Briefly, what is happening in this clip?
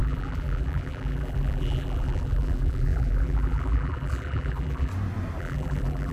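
Steady low rumble of road traffic on a city street, cars running by.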